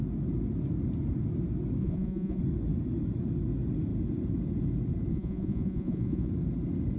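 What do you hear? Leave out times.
Airliner cabin noise heard from inside the cabin: a steady low rumble of the jet engines and airflow, with a faint steady high tone above it.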